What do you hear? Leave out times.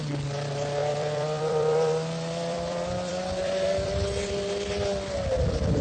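Snowmobile engine running under throttle while riding.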